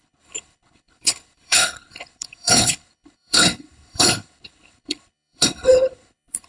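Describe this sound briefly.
Metal spoon and fork clinking and scraping against a plate and bowl in scattered, irregular taps while eating, with soft chewing in between.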